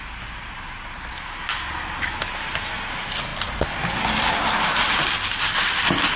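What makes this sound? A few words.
bubble wrap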